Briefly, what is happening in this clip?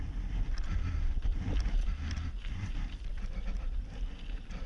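Mountain bike ridden over a rough dirt forest trail: tyre noise and frequent knocks and rattles from the bike over bumps, with wind rumbling on the bike-mounted camera's microphone.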